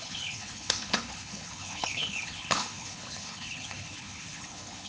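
Hard plastic rice-cooker cover being handled and fitted onto the cooker body: three sharp clicks, two close together about a second in and one near three seconds.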